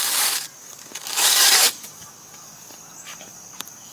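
Velcro strips ripping apart as a motorcycle seat is pulled off: a short rip at once, then a longer one about a second later.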